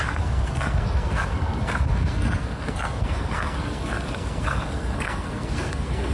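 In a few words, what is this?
footsteps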